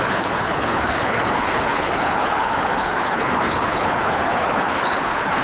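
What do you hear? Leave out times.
Small birds chirping.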